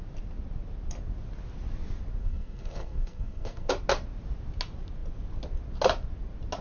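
Scattered light clicks and taps, about nine of them at irregular intervals, the loudest a quick pair about four seconds in and another about six seconds in, over a steady low hum.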